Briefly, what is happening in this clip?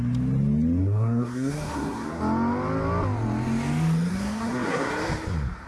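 Sports car engine accelerating hard, its pitch climbing and dropping back in steps through several upshifts.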